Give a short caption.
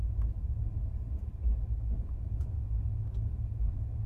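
Express train running at speed, heard from inside the air-conditioned passenger coach as a steady low rumble.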